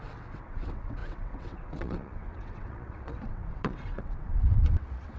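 Scattered clicks and knocks of hard plastic being handled, with a sharp click about three and a half seconds in and a low thump just after: the screw cap of a PVC-pipe solar shower tank coming off and a plastic water jerrycan being lifted to fill it.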